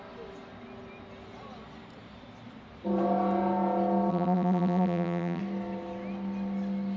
Recorded with a pair of DPA 4060s and a Marantz PMD661